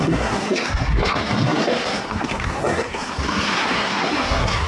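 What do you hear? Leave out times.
Paddling an inflatable tandem kayak on calm sea: paddle blades dipping and water splashing and dripping around the boat. Irregular gusts of wind rumble on the microphone.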